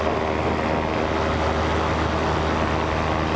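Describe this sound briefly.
Nitro 200 paramotor's two-stroke engine and propeller running steadily in flight, with wind rushing past.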